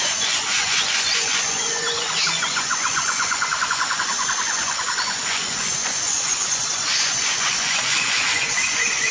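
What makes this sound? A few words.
nature ambience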